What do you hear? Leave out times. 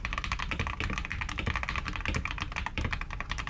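Continuous fast typing on a DROP Expression Shinai mechanical keyboard fitted with lubed Akko Cream Yellow linear switches on an aluminium plate, with tape under the PCB: a dense run of key clacks with a few brief pauses.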